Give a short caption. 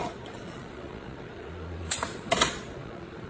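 Kitchen handling noises, plates and utensils moved on a counter.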